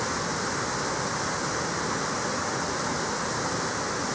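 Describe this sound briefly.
A tall waterfall plunging into a pool at its base: a steady, unbroken rush of falling water.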